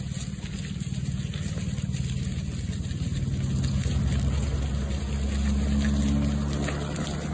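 Helicopter's rotor and engine, a steady low throb that grows louder from about three and a half seconds in, the aircraft spreading agricultural lime over the adjoining field.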